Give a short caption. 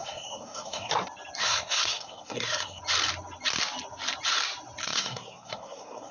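Metal parts clicking and knocking as shafts and gears are fitted into a Rusi motorcycle engine's crankcase.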